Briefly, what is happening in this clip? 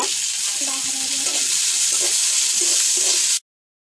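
Chopped onions and green chillies hitting hot oil in an iron kadai and sizzling loudly, stirred with a metal spatula.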